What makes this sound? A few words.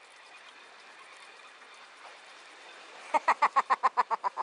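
laughter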